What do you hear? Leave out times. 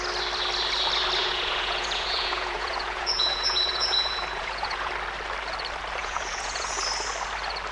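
Small birds chirping and calling over a steady rush of flowing water, like a nature-sound backing track.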